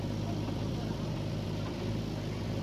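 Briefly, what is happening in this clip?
JCB 3DX backhoe loader's diesel engine running steadily as the backhoe arm works.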